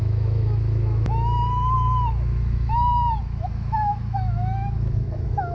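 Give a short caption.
Motor scooter running with a steady low rumble as it rides.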